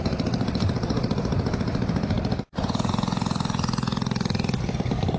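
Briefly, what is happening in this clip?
Small single-cylinder engine of a micro go-kart running, with a fast, even beat of exhaust pulses.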